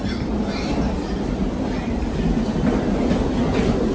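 Steady low rumble and rattle of wheels rolling over a jet bridge floor: wheeled suitcases and a metal trolley being pushed along, with footsteps.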